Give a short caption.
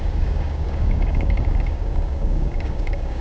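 4x4 off-road vehicle's engine running at low speed as it drives over a rough dirt trail, with a steady low rumble and rattling clatter from the body and suspension.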